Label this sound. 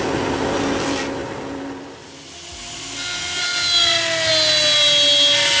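router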